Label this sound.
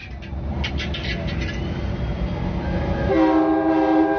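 air horn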